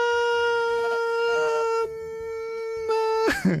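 A man's long, held, high-pitched "ummm", sung out on one steady note that sinks slightly. It turns softer about two seconds in and breaks off half a second before the end.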